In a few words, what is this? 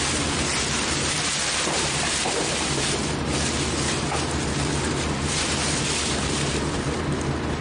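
plastic bag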